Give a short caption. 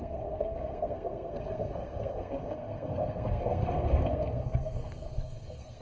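Scuba regulator exhaust bubbles, heard muffled underwater.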